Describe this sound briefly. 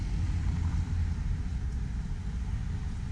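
Road traffic passing with a steady low rumble.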